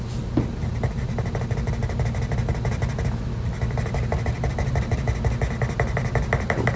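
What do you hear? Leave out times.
Soft graphite pencil scratching on paper in quick, short shading strokes, laying in dark tone.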